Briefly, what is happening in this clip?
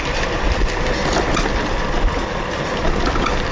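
Bicycle rolling along a bumpy paved lane: a steady rumble of tyres and wind on the microphone, with a few light clicks and rattles from the bike.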